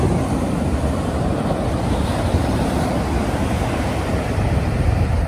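Ocean surf washing with wind buffeting the microphone: a steady, deep rushing noise.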